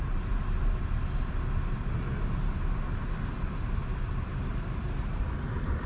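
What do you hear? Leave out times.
Steady low rumble of a car running at low speed, heard from inside the cabin.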